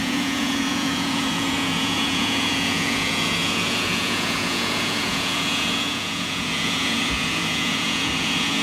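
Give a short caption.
Countertop blender motor running at a steady speed, grinding cauliflower, potato, onion and boiled chickpeas in a little water into a paste.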